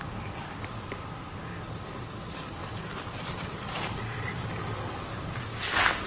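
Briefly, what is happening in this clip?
Small songbirds singing in woodland.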